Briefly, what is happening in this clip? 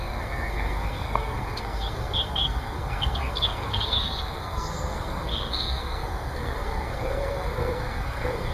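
Garden birdsong: small songbirds chirping and trilling again and again.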